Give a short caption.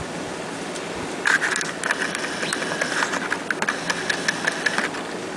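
Downy woodpecker pecking at a suet cake in a wire-cage feeder.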